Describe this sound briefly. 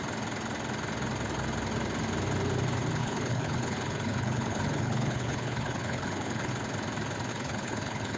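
Diesel car engine idling steadily, heard at the open engine bay, running on Liqui Moly 5W-30 Molygen oil with an oil additive.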